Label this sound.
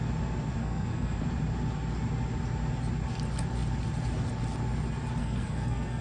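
hum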